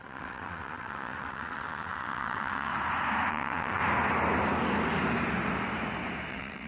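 A road vehicle passing by, its tyre and engine noise swelling, loudest about four seconds in, then fading away.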